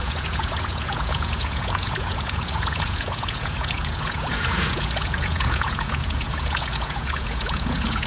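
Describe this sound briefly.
Garden fountain with water spilling from a cast-iron upper bowl into the basin below: a steady trickling splash of many small drops, over a low steady rumble.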